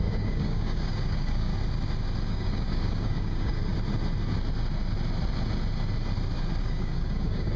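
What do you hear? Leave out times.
Helicopter engine and rotor heard from inside the cabin in flight: a steady, loud, low drone, with a faint thin high whine over it.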